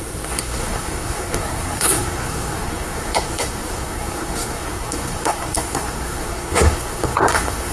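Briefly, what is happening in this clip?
Hands handling the CNC's router and tooling: scattered light clicks.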